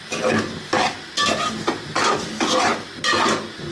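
Semolina being stirred and roasted in hot ghee in a pan until it changes colour. A spoon scrapes through it in quick repeated strokes, about two a second, over a light sizzle.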